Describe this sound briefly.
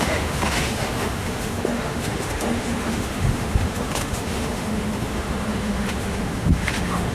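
Outdoor background by the water: a steady low hum of ambient noise with scattered light clicks and a few short, high bird chirps.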